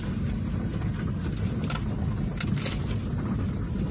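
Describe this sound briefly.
Car driving slowly over a rough, wet dirt track, heard inside the cabin: a steady low engine and tyre rumble, with a few short knocks and scrapes as the car jolts over the ruts and roadside bushes brush against it.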